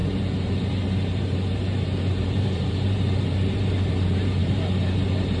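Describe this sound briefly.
Steady drone of a Cessna 208 Caravan's Pratt & Whitney PT6A turboprop engine and propeller in flight, heard inside the cockpit as a strong low hum.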